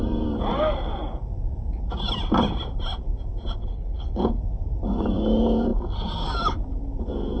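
Electric motor and gearbox of a small RC crawler truck whining in spurts as the throttle is fed on and off, with short pitched buzzing sweeps between, the loudest about two and a half seconds in.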